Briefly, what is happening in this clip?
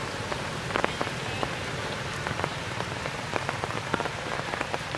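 Steady rain falling, with many separate sharp drop hits scattered through it.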